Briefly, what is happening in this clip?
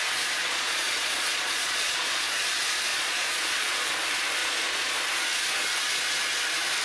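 Water jet from a hose spray nozzle hitting a silkscreen's mesh, a loud, steady hiss of spray as the stencil is washed out of the screen.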